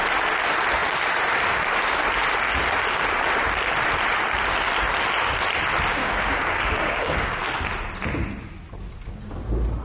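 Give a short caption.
Audience applauding steadily for nearly half a minute.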